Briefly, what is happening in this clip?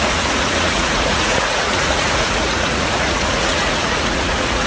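Muddy flash-flood torrent rushing through a street: a steady, even noise of fast-moving water.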